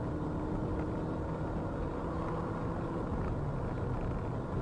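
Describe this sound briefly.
Car engine and road noise heard from inside the moving car, a steady hum whose engine note shifts slightly in pitch a couple of times.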